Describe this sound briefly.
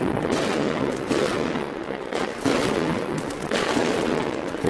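New Year's fireworks going off in a dense barrage: many bangs and crackles overlapping without a break, with rockets rising and bursting.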